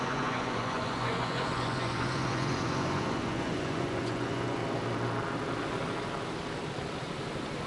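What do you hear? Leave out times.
A motor vehicle engine running with a steady low hum over street traffic.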